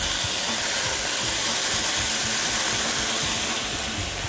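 White wine poured into a hot frying pan of sliced vegetables, hissing and sizzling as it hits the hot pan and turns to steam, the hiss easing off near the end.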